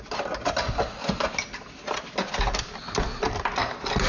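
Plastic housing of a Shark steam cleaner being pulled and pried apart by hand: irregular clicks, creaks and knocks as the clips and seams give.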